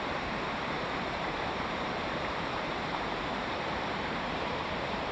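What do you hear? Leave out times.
Whitewater pouring over a weir and churning in the rapids below it: a steady, loud rush of water.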